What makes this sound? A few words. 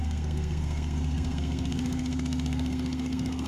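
engine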